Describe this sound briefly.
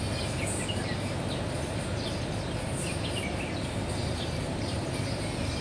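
Street ambience: a steady low rumble of city traffic, with short high bird chirps now and then.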